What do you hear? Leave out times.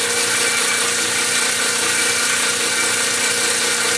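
Homemade plastic shredder running steadily, driven by a half-horsepower electric motor through a bicycle chain reduction and a worm-drive gearbox: a steady whirring hum with a few held tones, while a plastic water bottle is fed into its cutters.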